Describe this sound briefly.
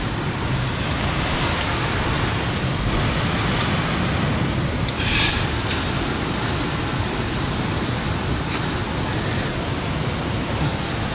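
Steady rush of sea surf breaking on rocks, mixed with wind on the microphone.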